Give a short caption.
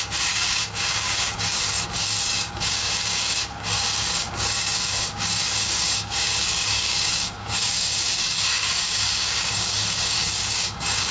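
CO2 laser cutting machine cutting 4 mm wood: a steady hiss over a low hum.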